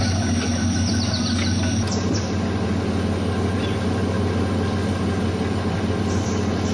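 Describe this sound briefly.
A four-wheel-drive vehicle's engine drones steadily under loads of short knocks and rattles as it bumps along a rutted dirt track.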